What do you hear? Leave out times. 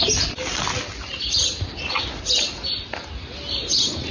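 Husky eating beef strips and eggs from a stainless steel bowl.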